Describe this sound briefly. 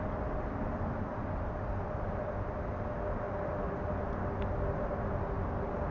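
Steady low rumble of a distant engine.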